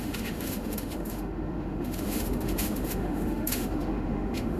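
Plastic lid being pried off a paper cup of rice: a few light clicks and crinkles over a steady low hum.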